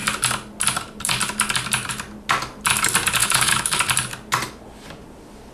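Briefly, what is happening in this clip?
Fast typing on a XENICS Stormchaser tenkeyless mechanical keyboard with clicky Cherry MX Blue switches: a dense, continuous run of sharp key clicks.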